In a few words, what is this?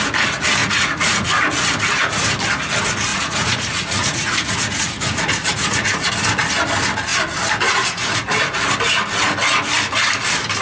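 file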